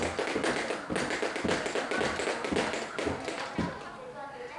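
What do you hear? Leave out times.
Two jump ropes slapping the floor in a fast, dense stream of ticks as two children do speed double-unders. The ticking breaks off briefly several times when a jumper misses and restarts.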